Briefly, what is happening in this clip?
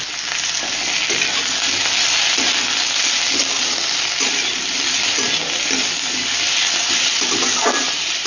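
Chopped capsicum, onions and garlic sizzling in hot oil in a steel kadai.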